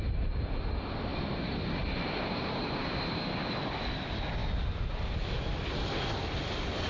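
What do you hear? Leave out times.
Airbus A400M's four turboprop engines and propellers droning as the aircraft flies past low.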